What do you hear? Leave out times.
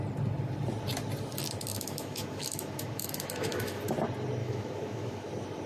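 A hot glue gun's trigger clicking in quick runs as glue is squeezed out, with wooden craft sticks being handled and set down on a wooden tabletop.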